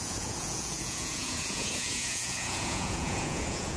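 Heavy trucks and a coach passing close by on a multi-lane highway: a steady, loud rush of tyre and engine noise.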